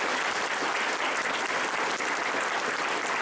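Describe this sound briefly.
A room full of people applauding: a dense, steady round of clapping that holds at one level throughout.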